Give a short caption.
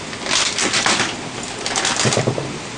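Plastic seasoning bags crinkling and rustling as they are handled.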